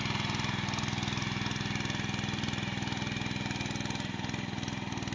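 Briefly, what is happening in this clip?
Small single-cylinder engine of a walk-behind power weeder running steadily under load as its rotary tines churn through flooded paddy mud.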